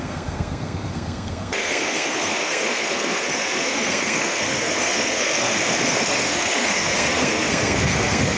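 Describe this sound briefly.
Vehicles driving through a flooded road: a steady rush of water and tyre noise over a low engine rumble.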